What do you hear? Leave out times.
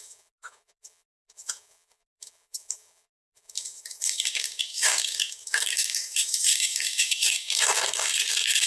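A plastic piping bag packed with foam beads crinkles and crackles as it is handled and squeezed. The foam beads crunch as they are pushed out and pressed onto slime, in two long bouts of dense crackling with a short break between them. A few faint clicks come before the crackling begins.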